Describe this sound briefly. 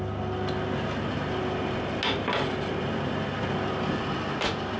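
Countertop oven being loaded and set.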